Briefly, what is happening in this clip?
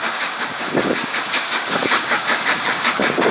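Small steam tank locomotive working a short train.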